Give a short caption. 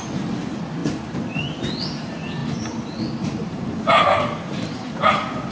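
Animal calls.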